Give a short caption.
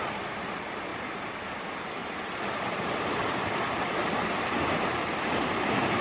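Ocean surf: waves rushing in and washing back.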